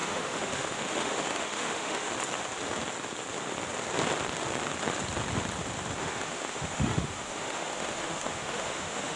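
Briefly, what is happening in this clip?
Heavy rain falling steadily, mixed with gusting wind.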